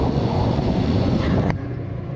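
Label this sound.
car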